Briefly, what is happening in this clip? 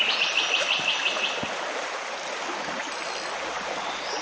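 Shallow stream running over logs and stones, a steady rush of water.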